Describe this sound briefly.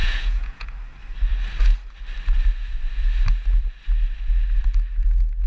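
Downhill mountain bike ridden fast over a dirt and gravel trail, heard from a helmet camera: heavy wind buffeting on the microphone.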